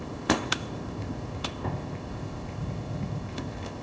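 A few small sharp clicks of a precision screwdriver and small metal parts being worked inside an opened iPhone 11 Pro Max: two close together about half a second in, and one more a second later.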